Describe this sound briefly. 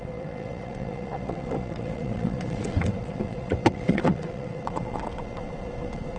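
Steady wind rumble with a faint constant hum underneath, broken by a few sharp clicks or knocks.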